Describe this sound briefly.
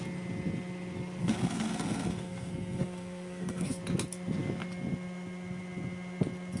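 Industrial sewing machine with a steady motor hum, running in two short bursts of stitching along a vinyl edge.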